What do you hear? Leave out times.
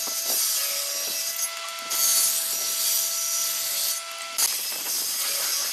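A thickness planer running and planing old pallet boards.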